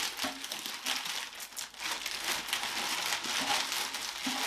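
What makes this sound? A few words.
plastic bag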